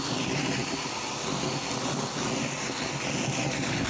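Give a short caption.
Vacuum cleaner running steadily while its hose nozzle sucks up loose tissue paper squares from carpet.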